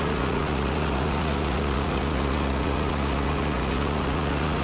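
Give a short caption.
The Kohler Command PRO engine of a Woodland Mills portable band sawmill running steadily while the band blade cuts lengthwise through a log.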